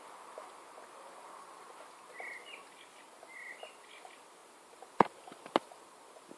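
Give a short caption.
Garden ambience.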